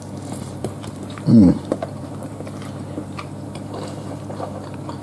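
A person chewing a pulled BBQ chicken sandwich, with faint small mouth clicks. About one and a half seconds in comes one short voiced sound of enjoyment that falls in pitch.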